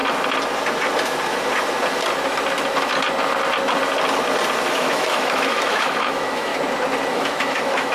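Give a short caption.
Konica Minolta magicolor colour laser multifunction printer running a double-sided colour copy job. The document feeder draws the originals through and the print engine runs steadily, with a stream of irregular clicks and clatters from the paper handling.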